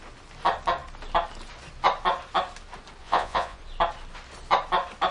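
Chickens clucking: a steady run of short clucks, often two or three close together.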